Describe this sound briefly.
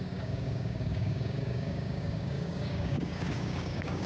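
Vehicle engines running steadily on a steep dirt hill road.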